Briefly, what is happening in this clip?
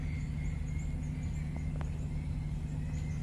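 Many short, high bird chirps come and go over a steady low hum.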